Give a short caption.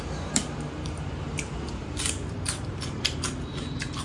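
Close-miked eating sounds.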